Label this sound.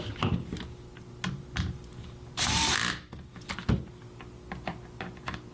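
cordless screwdriver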